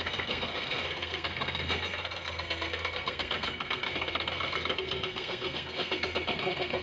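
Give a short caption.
Diesel engines of loaded dump trucks running as they drive off, a steady rapid clatter with a low hum underneath.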